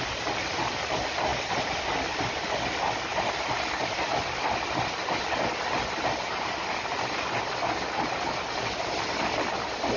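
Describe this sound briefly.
Heritage steam train running through a tunnel, heard from an open carriage window.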